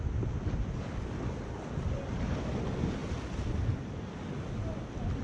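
Whitewater rapids rushing steadily around a kayak, with wind buffeting the microphone and adding a low rumble.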